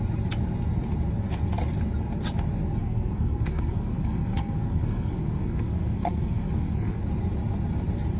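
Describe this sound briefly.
Steady low rumble inside a car cabin with the engine idling.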